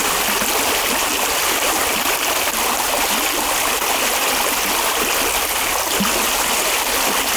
Mont-Saint-Guibert, Belgique - Orne river
Sounds of the Orne river, with waves because of the constant rain. A blackbird is fighting another one because it's the mating season.